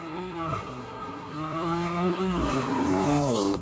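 BMW M4's twin-turbo straight-six, with a catless downpipe, accelerating hard past on a flyby. The engine note climbs, drops suddenly about two and a half seconds in as it shifts up, then climbs again. It is loudest near the end, falls in pitch as the car goes by, and cuts off suddenly.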